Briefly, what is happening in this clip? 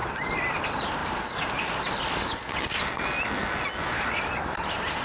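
A flock of perching birds calling from a bare tree: many short chirps and whistles, scattered and overlapping, over a steady outdoor hiss.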